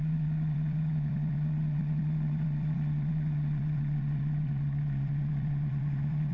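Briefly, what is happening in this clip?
Sport motorcycle engine heard from a handlebar-mounted camera.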